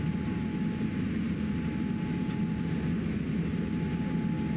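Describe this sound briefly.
Cabin noise of a Boeing 787-8 airliner taxiing.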